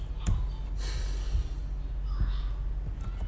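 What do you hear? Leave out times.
Computer keyboard and mouse clicks over a low, steady electrical hum.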